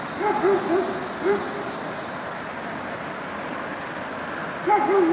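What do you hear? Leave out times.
A distant animal calling in short, clear notes in quick runs of three or four, repeated several times, over a faint steady high hiss.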